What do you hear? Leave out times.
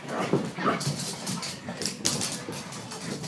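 Puppies whimpering and yipping in short calls as they play.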